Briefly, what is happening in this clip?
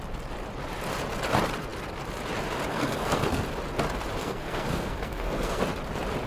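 Strong wind rushing and gusting over a Hunter 41 sailboat, recorded at the stern, with water washing around the hull and a low buffeting rumble on the microphone in the stronger gusts.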